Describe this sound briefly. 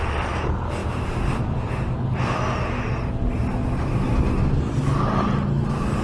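Breaths close to the microphone, several short puffs, over a steady low rumble of traffic.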